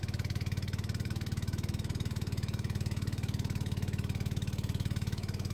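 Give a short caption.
Motorboat engine running steadily at a constant speed, an even low drone that does not change, with a steady hiss over it.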